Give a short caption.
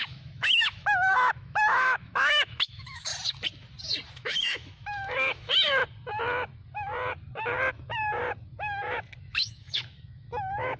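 Infant macaque crying in distress.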